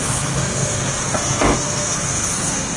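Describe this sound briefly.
Car engine and road noise heard from inside a slowly moving car, a steady low hum.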